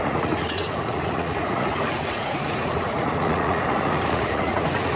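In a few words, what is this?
passenger train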